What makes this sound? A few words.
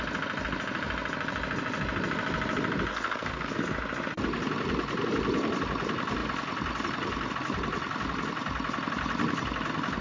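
tractor engine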